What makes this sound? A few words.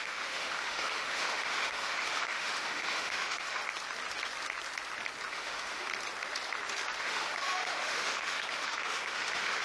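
audience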